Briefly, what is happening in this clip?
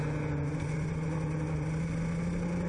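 TM 125 cc two-stroke kart engine heard onboard at racing speed, its note climbing under throttle and dropping away again and again through the lap.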